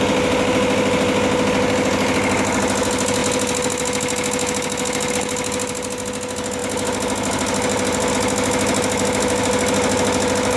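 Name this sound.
boat engine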